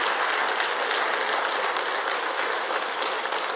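An audience applauding steadily, a hall full of people clapping.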